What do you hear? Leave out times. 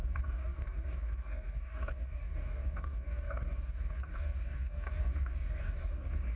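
Steady, loud rush and rumble of wind buffeting the microphone of a glider-mounted camera as a hang glider flies through the air.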